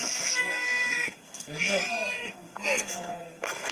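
Domestic cat meowing in protest at being petted: one long, steady call in the first second, then a shorter call about two seconds in and a brief one near three seconds. A sharp click just before the end.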